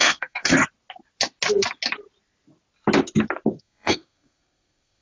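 Kitchen utensils knocking and tapping in short, irregular clusters, each sound cut off sharply.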